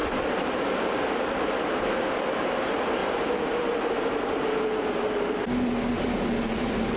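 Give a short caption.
Touchless automatic car wash running over a car: a loud, steady rush of machinery and spray with a steady hum.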